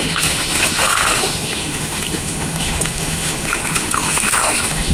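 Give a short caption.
A hooked fish splashing at the surface of a pond as it is played on a rod and lifted out.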